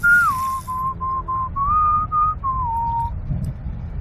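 A man whistling a short tune through his lips, a few held notes that step down, rise, then drop lower before stopping about three seconds in. A brief hiss comes at the start.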